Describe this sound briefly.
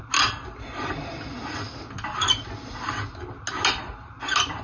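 Tubing cutter being turned around a copper pipe.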